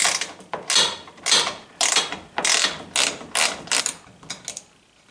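Hand ratchet with a 10 mm socket backing out a roof-mounting bolt: about ten quick ratcheting strokes, roughly two a second, that stop about four and a half seconds in.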